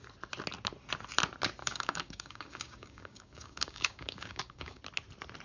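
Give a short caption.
A ready-meal mashed potato pouch being ripped open with the teeth and handled: a steady run of crinkling and tearing crackles.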